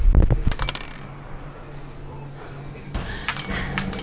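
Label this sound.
clinks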